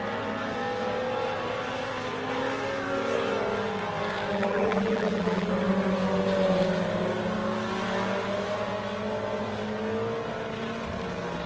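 Several Super Stock four-cylinder dirt-track race cars racing, their engines revving with pitch rising and falling as they lap. One car passes close about halfway through, and it is loudest around five and a half seconds in.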